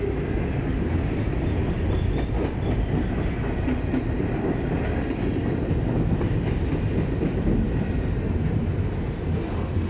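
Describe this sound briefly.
Freight train of tank cars, covered hoppers and boxcars rolling past close by: a steady rumble of steel wheels on rail with clicking over the rail joints.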